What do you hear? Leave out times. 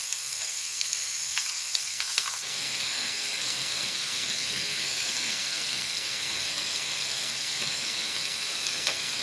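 LEGO Technic 42055 bucket wheel excavator running on its Power Functions XL motor: a steady high-pitched rattling whir of plastic gears and conveyor belt links, with scattered sharp clicks of wood pellets tumbling through the hopper and along the belt.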